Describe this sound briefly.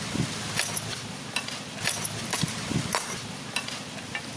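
Sickle blade cutting up crabs.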